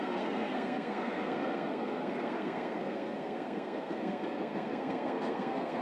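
Train of passenger coaches passing at speed: a steady rumble of steel wheels on the rails, with some faint clicking over rail joints a few seconds in.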